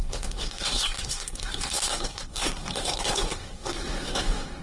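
A 2019 Topps Heritage baseball card pack wrapper being torn open and crinkled by gloved hands: a faint run of irregular crackles, loudest from about two to three and a half seconds in.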